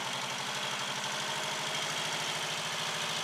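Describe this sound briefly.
Diesel semi-truck engine running at low revs while the cabover prime mover slowly pulls an empty low-loader trailer.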